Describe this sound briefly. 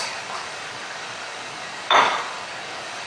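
Steel perforated skimmer clinking against a wok.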